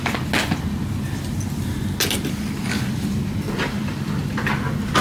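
Handling noise: a sharp clack as something is picked up or set down, then a few lighter knocks and clicks, over a steady low room hum.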